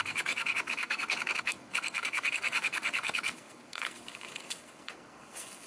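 Cloth rag rubbed quickly back and forth over a revolver's cylinder and frame, wiping off excess oil: a fast run of scratchy strokes that stops about three and a half seconds in, followed by a few light clicks.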